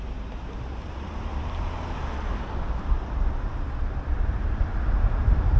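Car driving on a highway: steady road and wind noise with a deep rumble that grows steadily louder toward the end.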